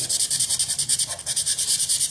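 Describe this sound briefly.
Pencil shading on paper.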